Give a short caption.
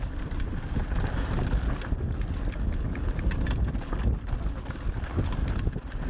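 Mountain bike ridden down a rough dirt trail: a steady low rumble of tyres on dirt, with frequent sharp rattles and clicks from the bike over bumps.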